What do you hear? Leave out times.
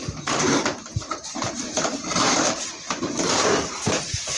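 Plastic wheeled ride-on toy being pushed and knocked about on a tiled floor: irregular scrapes and clatters.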